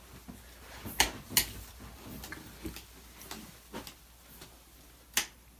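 Light switches clicking as the room lights are tested: a few sharp, separate clicks, the loudest two close together about a second in, the last just before the end.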